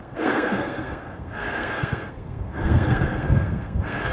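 A man breathing hard, about four heavy breaths a second or so apart, out of breath from the steep climb up the hill.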